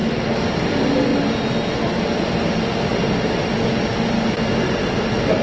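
Steady, even running noise of CNC machine tools, with a vertical machining centre milling a part, and a faint steady hum under it.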